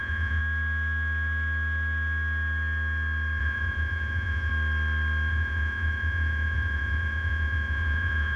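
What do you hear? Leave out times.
RC airplane's motor and propeller heard from a camera on the plane: a loud, steady hum with a high whine on top.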